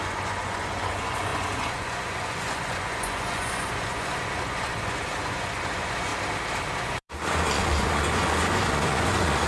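Steady low mechanical hum with a noisy background. It cuts out for an instant about three-quarters through and comes back louder and deeper.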